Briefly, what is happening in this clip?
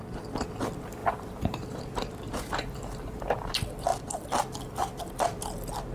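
Close-miked chewing of kimbap and spicy ramen: a steady run of short wet clicks and crunches as food is bitten and chewed.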